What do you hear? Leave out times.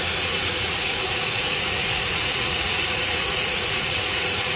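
Steady loud hiss of a running tool or machine.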